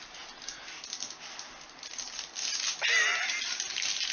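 Foil trading-card packs rustling and crinkling as hands shuffle through a stack of them, louder in the second half.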